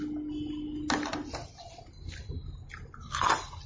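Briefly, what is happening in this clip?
Close-up chewing and mouth sounds of a person eating soft baked eggplant casserole, with a few sharp clicks of a knife and fork against the plate.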